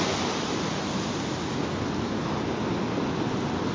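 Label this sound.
ocean surf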